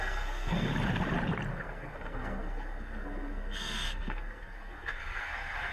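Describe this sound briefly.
Scuba diver breathing through a regulator underwater: several short hissing inhalations, with bubbling, gurgling exhalations in between.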